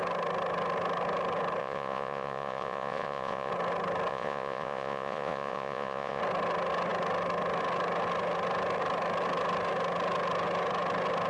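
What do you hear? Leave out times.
A motor running steadily: a continuous mechanical hum with several fixed tones and no change in speed.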